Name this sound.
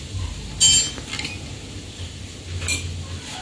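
rooster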